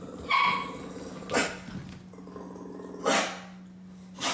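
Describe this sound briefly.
A dog barking in play.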